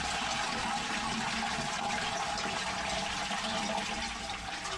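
Toilet cistern emptying through an Ideal Standard/Armitage Shanks push-button flush valve into the pan: a steady rush of water that tails off near the end, as the cistern drains with its supply turned off.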